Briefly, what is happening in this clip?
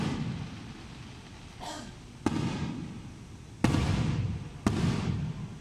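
Aerial firework shells bursting.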